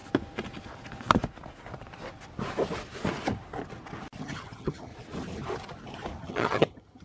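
Handling noise: two sharp clicks or knocks, then stretches of rustling and rubbing, as hands work at a carpeted car floor mat close to the microphone.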